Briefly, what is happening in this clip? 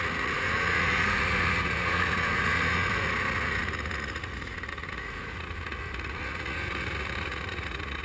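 Paramotor engine and propeller running in flight, the throttle easing and opening again so the pitch dips and rises a couple of times.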